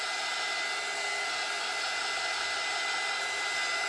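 Small handheld dryer blowing steadily, with a thin steady whine from its motor.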